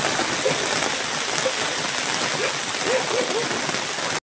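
Steady hiss of rain falling on standing water in a flooded rice paddy, which cuts off suddenly near the end.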